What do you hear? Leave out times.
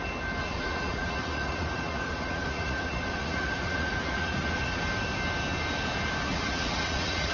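Eastbound freight train approaching behind a GE ET44AC diesel locomotive, its engine and wheel noise getting louder.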